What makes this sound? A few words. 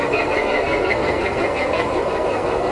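bird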